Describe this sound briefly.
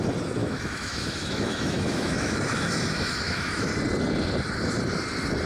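A drone's motors and propellers running steadily in flight, a whine whose pitch slowly drifts up and down, over a fluctuating low rumble.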